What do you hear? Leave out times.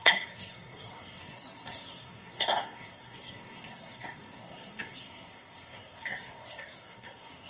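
Metal fork clinking and scraping against a bowl while mixing instant pancit canton noodles, in a dozen or so irregular sharp clicks.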